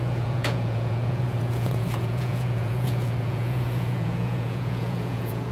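Steady low hum, with a single sharp click just under a second in.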